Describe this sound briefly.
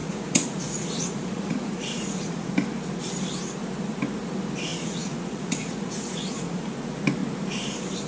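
Straight razor drawn edge-trailing across the 1000-grit side of a King 1000/6000 combination whetstone.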